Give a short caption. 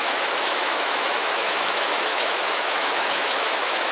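Heavy rain pouring down in a steady, dense hiss, with the patter of individual drops hitting surfaces.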